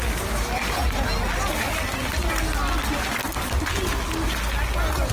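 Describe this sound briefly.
Background chatter of other shoppers' voices, with a steady low rumble on the microphone and scattered small clicks.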